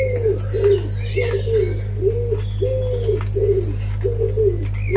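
A pigeon cooing over and over: a run of short, rising-and-falling low coos, about two a second, over a steady low hum. Faint higher bird chirps and a few light clicks come through as well.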